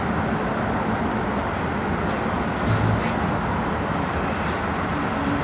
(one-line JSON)
{"title": "Poznan, balcony - cicadas during soccer game", "date": "2014-07-05 22:12:00", "description": "walking out to take a breather on a muggy evening. cicadas swarm the wild field, snatches of a soccer game commentary sneaking in from the apartment. sleepy night ambience over the Jana III Sobieskiego housing estate.", "latitude": "52.46", "longitude": "16.90", "timezone": "Europe/Warsaw"}